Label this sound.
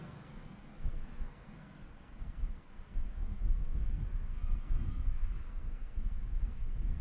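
rumble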